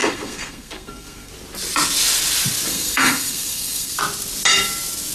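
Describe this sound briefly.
Waffle batter sizzling on a hot cast-iron waffle iron.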